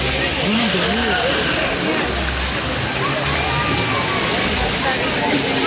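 A stone park fountain running, its water falling and splashing steadily, with people's voices in the background.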